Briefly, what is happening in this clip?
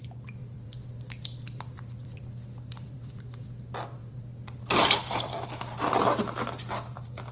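Silicone spatula stirring white glue slime in a glass bowl: wet squishing with many small sticky clicks as the mixture thickens into slime.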